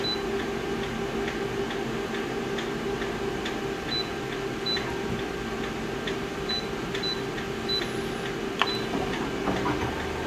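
Office photocopier touchscreen giving a short high key beep with each press, several times, over the machine's steady hum. About ten seconds in, Start is pressed and the copier begins scanning: a low motor hum sets in, with a few clicks.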